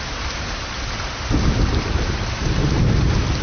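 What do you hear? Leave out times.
Heavy rain falling steadily, with two low rolls of thunder.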